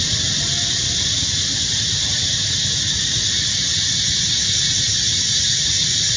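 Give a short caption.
A steady, high-pitched insect drone.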